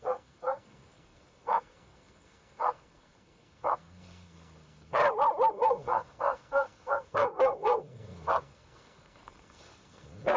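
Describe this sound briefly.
Groenendael Belgian Shepherd dogs barking in volleys of short, sharp barks, often four or five in quick succession.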